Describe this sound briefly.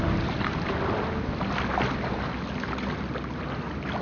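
Outdoor ambience: a steady rush of wind and surf with a low rumble, broken by brief water splashes from a person swimming in a pool.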